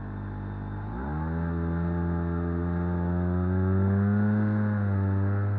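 Propeller motor of a Skywalker X8 flying wing, heard from the airframe in flight: a steady buzzing whine that rises sharply in pitch under more throttle about one and a half seconds in, then holds with small swells.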